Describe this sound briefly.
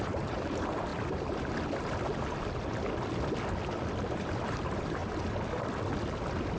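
Mountain stream cascading between boulders into a rock pool: a steady, even rush and splash of water.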